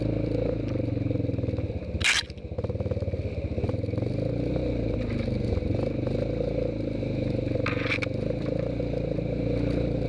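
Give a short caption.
ATV engine running at low speed on a trail, a steady rumble that shifts only a little in pitch.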